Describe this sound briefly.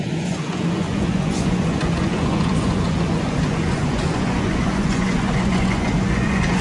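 Shopping cart rolling and rattling over a concrete floor, over a steady low hum.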